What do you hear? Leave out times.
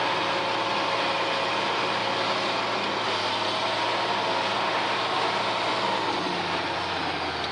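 International Harvester tractor engine running steadily under load in low gear.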